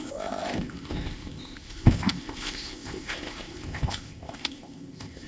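A boat motor running low and steady, its pitch stepping down slightly about two seconds in, with many small clicks and light knocks over it.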